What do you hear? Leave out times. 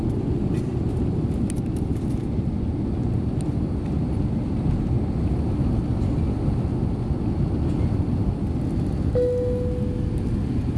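Cabin noise of an Airbus A350-900 at takeoff thrust, its Rolls-Royce Trent XWB engines and the airflow making a loud, steady low rush through the takeoff roll and climb-out.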